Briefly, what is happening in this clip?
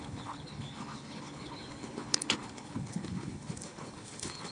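Horse's hoofbeats on the dirt footing of a dressage arena.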